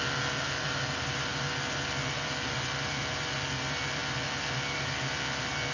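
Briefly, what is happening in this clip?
Precision Matthews PM-25MV benchtop mill, CNC-converted, running its program and milling an aluminium block with an end mill: a steady motor whir and hum.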